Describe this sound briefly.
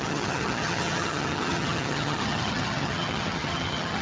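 City street traffic: cars and buses running past on the road in a steady wash of noise.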